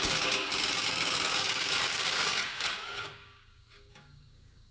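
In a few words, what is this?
power tool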